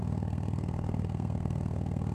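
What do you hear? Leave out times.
2006 Harley-Davidson Road King Classic's V-twin engine running steadily at cruising speed through aftermarket Cycle Shack pipes, heard from a helmet-mounted microphone.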